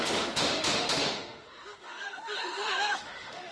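Gunfire: about five warning shots in quick succession, roughly four a second, within the first second or so, each crack trailing off in echo. Women's voices shouting follow.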